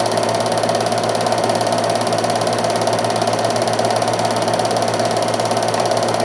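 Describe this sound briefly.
Film projector running steadily, its motor and film-advance mechanism giving an even mechanical whir that does not change.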